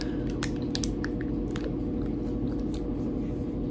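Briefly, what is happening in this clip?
Someone chewing a crunchy snack.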